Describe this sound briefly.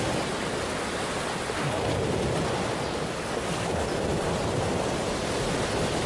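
Ocean surf.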